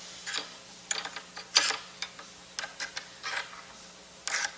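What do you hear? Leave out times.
Allen wrench and a 1/2 inch wrench tightening a bolt and nut on a metal bracket: short, irregular metal clicks and scrapes of the tools as the bolt is turned.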